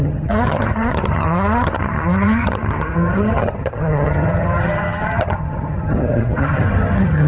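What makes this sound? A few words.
race car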